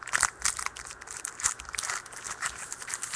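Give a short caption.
Foil trading-card pack being torn open and crinkled in the hands.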